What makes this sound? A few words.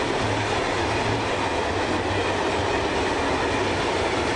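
train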